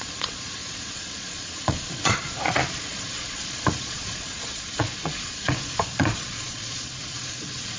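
Vegetables, bacon and sausage sizzling in a stainless steel pot while a wooden spoon stirs, with about ten sharp knocks and clinks of the spoon against the pot and a small glass dish as tomato paste is scraped in. The loudest knock comes about two seconds in.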